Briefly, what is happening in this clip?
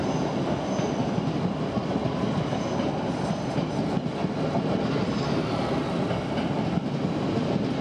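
Electric passenger train passing close by on the platform track, its wheels rolling and clattering on the rails.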